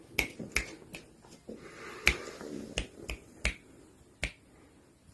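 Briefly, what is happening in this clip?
Fingers snapping over and over to call a cat, a dozen or so sharp snaps at an uneven pace.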